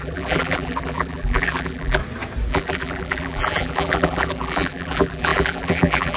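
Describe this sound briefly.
Small cardboard product box being opened by hand: scattered taps and clicks of the flaps and card.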